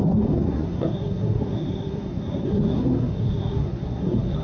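Thunder rumbling low and uneven from a lightning-active supercell, loudest near the start and swelling again midway. A short high chirp repeats about once a second over it.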